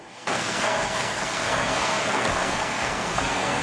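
Shark upright vacuum cleaner running on its hose attachment: a steady rush of suction with a faint steady whine.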